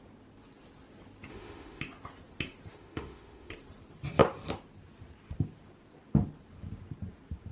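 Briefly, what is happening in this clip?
Kitchen knife cutting a cucumber on a wooden cutting board.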